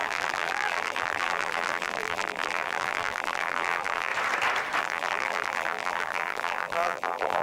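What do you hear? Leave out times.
Audience applauding.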